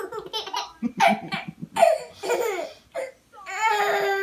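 Baby laughing in repeated short bursts, then a long drawn-out laugh held on one high pitch near the end.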